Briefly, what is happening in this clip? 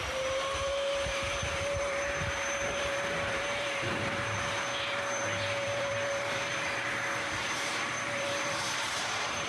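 Orison low-profile bladeless ceiling fan spinning up.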